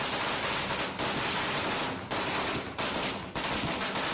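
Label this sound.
firecracker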